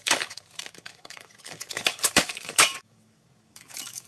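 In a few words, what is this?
plastic packaging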